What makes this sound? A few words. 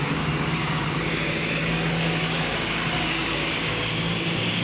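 traffic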